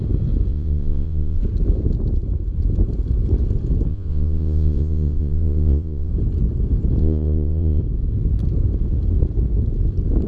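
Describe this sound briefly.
Wind buffeting the microphone of a camera riding on a mountain bike descending a dirt fire road, a steady low rumble mixed with tyre noise, with a few faint knocks as the bike goes over bumps.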